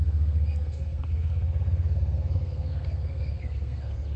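Wind rumbling and buffeting on the microphone: a steady, fluttering low rumble.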